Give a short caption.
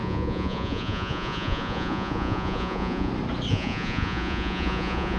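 Go-kart driven hard around a track, heard from on board: its motor's pitch rises and falls with speed through the corners.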